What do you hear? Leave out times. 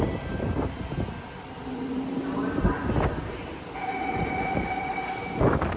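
Siemens C651 metro train standing at the platform with its doors open.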